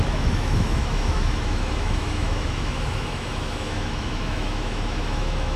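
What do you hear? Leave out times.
Busy town-centre street ambience: a steady rumble of road traffic and buses.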